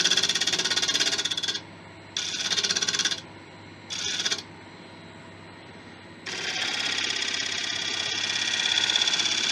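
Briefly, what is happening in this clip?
Turning tool cutting a spinning wood blank on a Laguna 1836 wood lathe.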